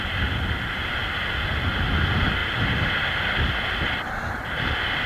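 Wind buffeting the camera microphone over a steady hiss of water rushing past a kitefoil board moving across the lake. The hiss drops out briefly about four seconds in.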